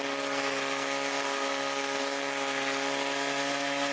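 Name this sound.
fire pump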